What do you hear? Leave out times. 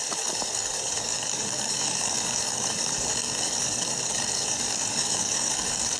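A steady rushing hiss, like rushing air or water.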